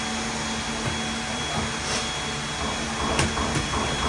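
Scissors cutting the tape on a cardboard dinnerware box and the box being handled. Two sharp clicks near the end. A steady mechanical hum runs underneath.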